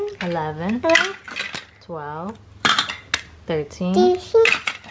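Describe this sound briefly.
Pieces of plastic toy food clattering and knocking as they are dropped one by one into a plastic basket.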